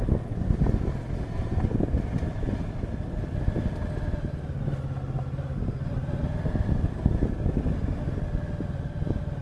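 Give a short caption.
Motorcycle engine pulling at low speed on a rough dirt trail.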